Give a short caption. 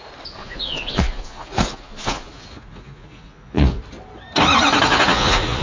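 Footsteps crunching through weeds and brush, with a couple of short bird chirps.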